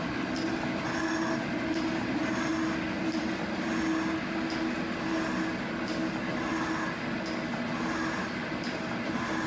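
Metal shaper running, its ram stroking back and forth while taking an angled cut in a cast-iron straight edge. A steady hum runs underneath, with a sharp click about every one and a half seconds, once per stroke.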